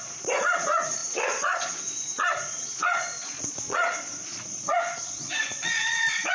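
Dogs barking repeatedly, about two barks a second, with a longer drawn-out call near the end.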